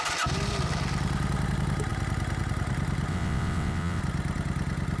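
Motorcycle engine idling steadily with a fast, even thump, after a short burst of noise right at the start.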